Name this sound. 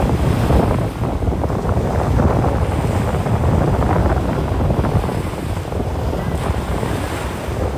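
ocean waves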